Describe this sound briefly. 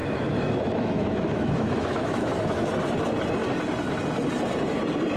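Freight train of autorack cars rolling past close by: a steady, loud rumble and clatter of steel wheels on the rails, with a faint wavering squeal from the wheels.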